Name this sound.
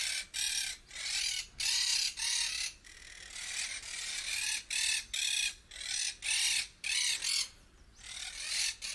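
bird flock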